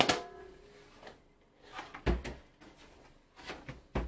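Plastic knocks and clicks as the Xiaomi Mi 3H air purifier's filter is pulled out of its housing by its pull tab. There is a sharp click just after the start, and dull thumps about two seconds in and near the end.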